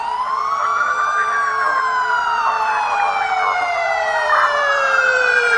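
Emergency vehicle sirens wailing, one sliding slowly down in pitch while another rises and falls; they cut off suddenly near the end.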